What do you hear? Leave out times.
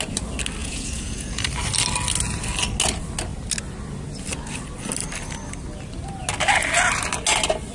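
Plastic toy cars being handled and set down on a stone slab.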